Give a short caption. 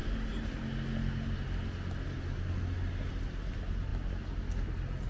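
Steady low engine rumble with a faint hiss above it.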